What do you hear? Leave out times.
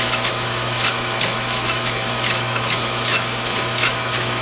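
Industrial walking-foot sewing machine stitching leather slowly.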